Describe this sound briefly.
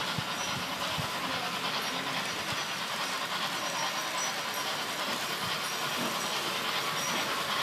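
Märklin H0 model trains running on plastic-roadbed track.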